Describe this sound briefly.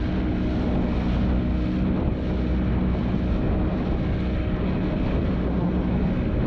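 Boat engine running with a steady drone, with wind on the microphone.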